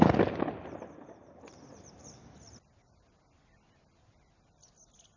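A plastic bottle bursting under hydrogen pressure, built up from aluminium foil reacting with caustic soda and water: one loud bang right at the start, with a noisy tail that fades over about a second and a half. Birds chirp faintly afterwards.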